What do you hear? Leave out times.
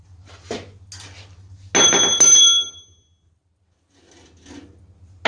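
Hammer striking a bent, worn upper trailing arm bushing in the ear of a GM four-link rear axle housing to knock it out.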